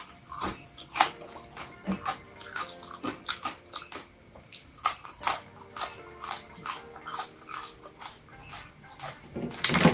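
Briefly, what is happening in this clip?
Close-up crunching and chewing of rempeyek (crisp peanut crackers), a fast string of sharp bites and crunches.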